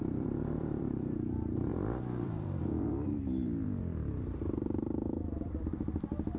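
Yamaha MT-15's single-cylinder engine with a full-system exhaust, running at low speed on the road. The revs rise and fall once about two seconds in, then settle into an even, pulsing low-speed run.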